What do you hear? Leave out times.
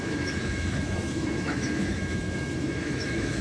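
Coal train gondola cars rolling past at speed: a steady rumble of steel wheels on rail, with a thin continuous wheel squeal above it and scattered sharp clacks.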